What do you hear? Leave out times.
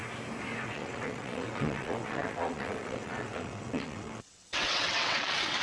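Lower room noise with a steady low hum.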